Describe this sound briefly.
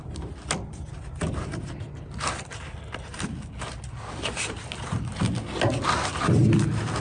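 Fabric grass-catcher bag of a push mower being worked off its metal frame by hand: irregular rubbing and scraping of cloth on the frame, with a few dull knocks.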